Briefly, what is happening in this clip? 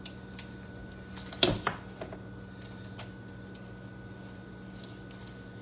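Metal serving spoon scooping moist cornbread dressing from a stainless steel bowl and spreading it into a ceramic casserole dish: soft squishy scrapes and small clicks.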